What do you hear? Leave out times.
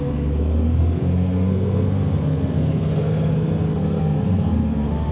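Dennis Trident double-decker bus pulling away under load, heard from on board: engine running with its noisy rear axle whining, the whine rising steadily in pitch as the bus gathers speed.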